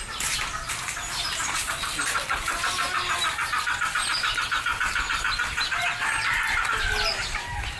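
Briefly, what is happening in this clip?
Chickens clucking.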